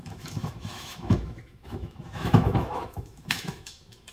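Sprayer parts and cardboard packaging being handled while unpacking a box: irregular rustling, scraping and light knocks, with a sharp click about three and a half seconds in.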